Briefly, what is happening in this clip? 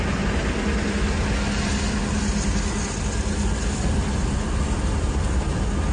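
Mercedes-Benz 1626 NG coach driving at speed on a highway, with a steady engine drone and road noise heard from the cab.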